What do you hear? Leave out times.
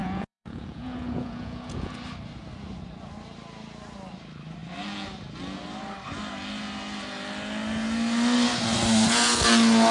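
Rally cars on a tarmac stage, one after another, running hard towards the microphone and past.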